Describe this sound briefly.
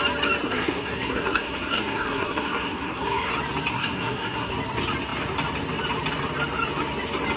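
Yanmar YB451U mini excavator travelling on steel tracks, the track links clattering and squealing against the rollers and concrete over the running diesel engine.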